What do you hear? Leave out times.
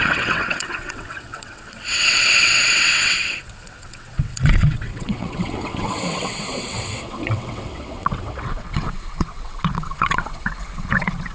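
Scuba diver breathing through a regulator underwater.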